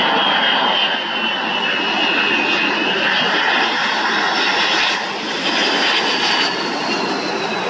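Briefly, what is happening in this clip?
Boeing 757 cargo jet on final approach: its turbofan engines run with a loud rush and a high whine that slowly falls in pitch as the plane passes.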